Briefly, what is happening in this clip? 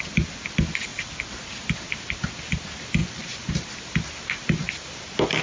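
Beeswax crayon on paper in short colouring strokes.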